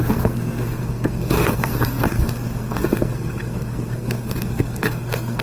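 A fixed-blade knife slicing packing tape on a cardboard box: scattered scrapes, clicks and crackles of tape and cardboard over a steady low hum.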